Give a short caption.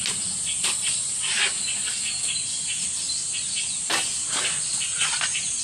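Steady high-pitched insect chorus, with irregular sharp knocks scattered through it.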